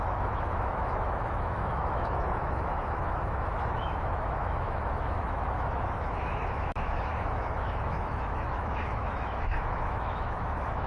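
Steady rushing of the River Itchen's current, with a few faint bird calls. A single low thump about nine seconds in.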